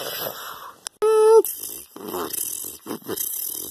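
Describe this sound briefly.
A child singing a dramatic "dun dun dun" tune in groups of short, held notes, several bursts of three or four notes with pauses between.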